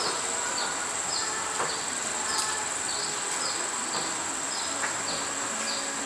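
Insects, such as crickets, make a steady high-pitched drone. A short falling chirp repeats about twice a second over it.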